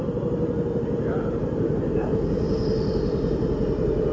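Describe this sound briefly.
Milan Metro Line 3 train heard from inside the carriage as it starts away from a station.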